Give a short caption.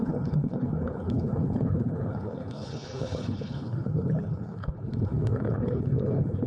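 Underwater sound heard through a camera housing.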